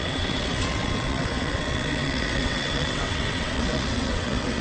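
Steady machinery hum under a rushing noise, with faint steady high-pitched whines on top.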